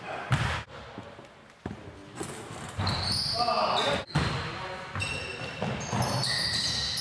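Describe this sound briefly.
Basketball game in a gym: sneakers squeak in short, high-pitched bursts on the hardwood floor, the ball bounces with sharp knocks, and players' voices echo in the big hall.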